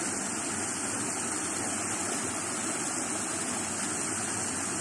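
Small waterfall of river water pouring over a low rock weir into a shallow pool, a steady rushing with no change.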